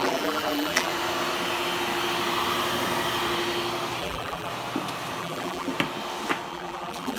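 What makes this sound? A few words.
vacuum cleaner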